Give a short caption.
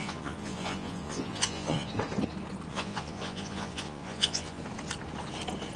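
Close-miked eating: people biting into and chewing egg rolls, heard as many scattered short, wet clicks and smacks.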